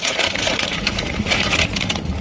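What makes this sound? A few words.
crinkling noise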